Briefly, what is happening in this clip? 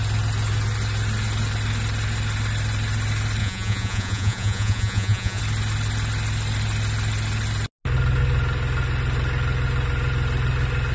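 Mini excavator engine running steadily at idle, its low hum shifting slightly in pitch a few times.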